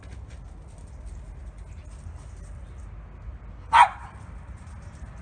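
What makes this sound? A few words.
dog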